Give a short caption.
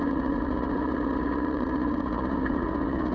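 Kubota L3200 compact tractor's three-cylinder diesel engine running steadily under the driver.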